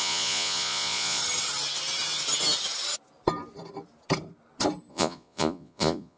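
Craft-tec angle grinder grinding the edge of a steel band, a steady high grinding noise that stops abruptly about two and a half seconds in. Then a hammer strikes the steel band against a steel plate: about eight short ringing blows, coming faster, roughly two a second.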